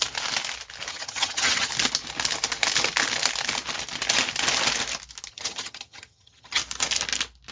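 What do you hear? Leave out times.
Clear plastic packaging around a set of diamond-painting drill bags being crinkled and unwrapped by hand: a dense, irregular run of crinkling with a few short pauses.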